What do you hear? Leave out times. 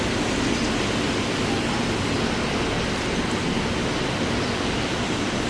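Steady roar of heavy rain and strong wind, with the jet engines of a Boeing 787-10 on landing blended into it.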